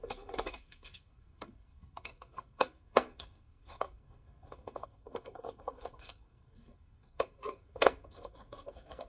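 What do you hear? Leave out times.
A hand screwdriver backing screws out of the metal GCX mounting plate on the back of a GE Dash 3000 patient monitor: irregular small clicks and scraping of metal on metal.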